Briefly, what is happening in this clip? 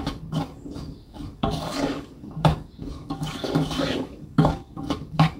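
A wooden spoon stirring glazed kidney beans and peas in a frying pan: irregular scrapes and knocks of the spoon against the pan as the beans are turned over.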